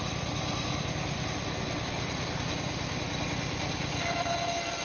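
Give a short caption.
Homemade band sawmill running, its stationary engine running steadily with an even low pulse while the band blade cuts through a log.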